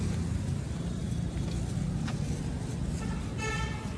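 Street traffic noise: a steady low rumble of road vehicles, with a short high-pitched tone near the end.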